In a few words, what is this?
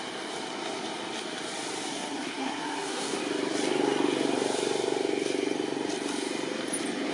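vehicle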